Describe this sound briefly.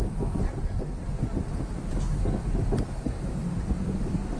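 Car cabin noise while driving slowly: a steady low rumble of tyres and engine, with wind buffeting the microphone.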